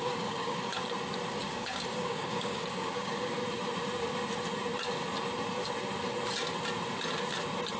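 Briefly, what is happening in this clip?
The petrol burner of an NVA KK 15/72 field kitchen running steadily with a constant hum and hiss.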